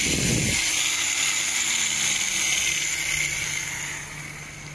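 A motor running steadily, with a hiss and a low tone that slowly slides down in pitch, fading away over the last second.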